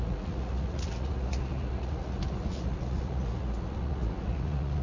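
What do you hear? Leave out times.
Steady low vehicle rumble heard inside a stretch limousine's passenger cabin, with a few faint light clicks.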